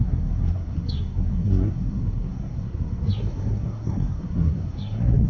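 A hovering hummingbird's wings make an uneven low hum, and three short, high chirps fall quickly in pitch, a second or two apart. A faint, steady high whine runs underneath.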